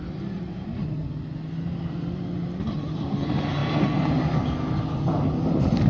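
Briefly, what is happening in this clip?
A rally car's engine at high revs approaching on a gravel stage, growing steadily louder, its pitch climbing and stepping with gear changes as it passes close by.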